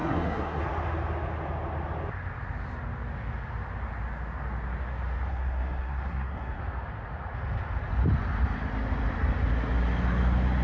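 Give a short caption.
Heavy diesel tractor-trailers passing one after another on a highway.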